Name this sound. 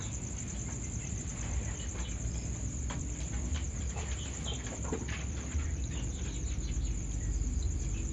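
cat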